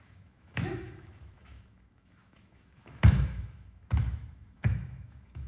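Bodies landing on foam floor mats in martial-arts throws and break falls: a series of about five sharp thuds, the loudest about three seconds in.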